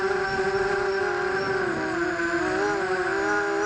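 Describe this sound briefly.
Brushless motors and propellers of an ImmersionRC Vortex FPV racing quadcopter, heard through its onboard camera: a loud, steady whine of several stacked tones whose pitch wavers up and down as the throttle changes.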